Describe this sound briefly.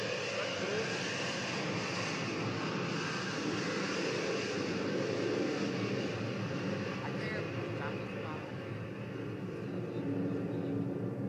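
Airplane flying over.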